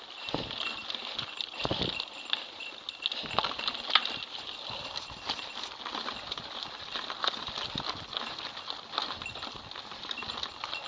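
Mountain bike clattering over a rocky dirt trail, picked up by a camera mounted on the bike: a dense, irregular run of knocks and rattles from the tyres hitting stones and the frame jolting, with one louder knock about three and a half seconds in.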